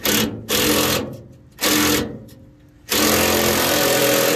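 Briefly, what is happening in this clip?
Milwaukee cordless impact driver with a 10 mm socket, run in about a dozen bursts on the van's body-to-frame ground bolt, rattling as it hammers.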